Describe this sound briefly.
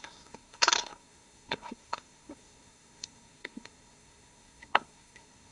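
Scattered sharp clicks and taps of a computer mouse and keyboard, a dozen or so spread irregularly.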